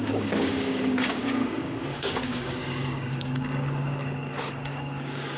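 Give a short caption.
Scattered footsteps, scuffs and knocks on concrete and rubble inside a small concrete air raid shelter.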